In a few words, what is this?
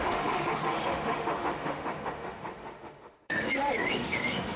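train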